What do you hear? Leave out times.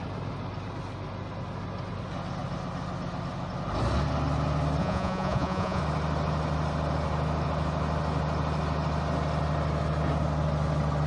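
Diesel engines of a New Holland combine harvester and a tractor running steadily.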